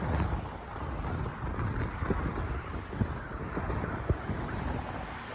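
Wind buffeting the microphone of a moving bicycle rider, over the noise of passing highway traffic, with a few sharp knocks about two, three and four seconds in.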